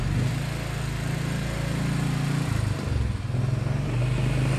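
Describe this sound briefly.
Royal Enfield Thunderbird 350's single-cylinder engine idling steadily.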